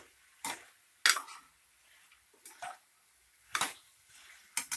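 Steel ladle knocking and scraping against a pressure cooker while stirring spiced chicken. About six sharp knocks come roughly a second apart, two in quick succession near the end.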